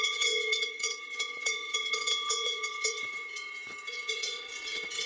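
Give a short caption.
Cowbells worn by a herd of grazing cows, many bells clanging at once in an irregular, overlapping rhythm.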